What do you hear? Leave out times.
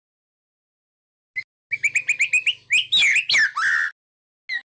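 Young male white-rumped shama singing.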